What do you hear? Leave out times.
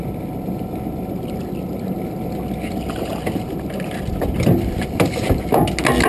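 A flurry of knocks and rattles on a small open boat as a fish is brought aboard. Single sharp knocks follow later, over a steady low wash of water and wind.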